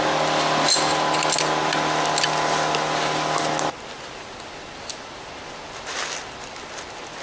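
Camping gear being handled as a nylon tent is spread out over a ground sheet: a series of sharp clicks and light rustling over a steady hum of several tones. About three and a half seconds in, the hum stops abruptly and only faint rustling remains.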